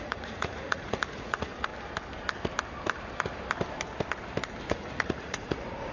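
Ringside spectators clapping steadily, sharp claps about four a second, stopping about five and a half seconds in.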